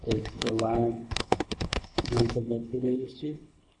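Computer keyboard typing: a quick run of sharp key clicks, mixed with a man's voice talking. Both stop shortly before the end.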